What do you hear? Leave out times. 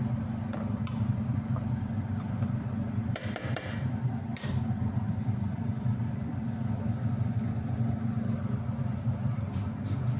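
A steady low hum runs throughout, with a few sharp knocks of a wooden spatula against the metal pan as chicken pieces are stirred in sauce.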